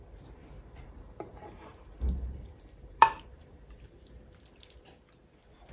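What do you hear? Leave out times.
A cooking utensil scraping and knocking minced meat out of a non-stick pan into a glass baking dish.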